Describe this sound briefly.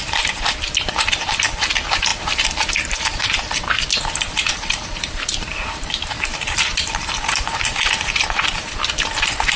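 Close-miked eating by hand: fingers squishing and mixing rice through thick egg curry, and wet chewing with mouth smacks, heard as a dense run of small sticky clicks.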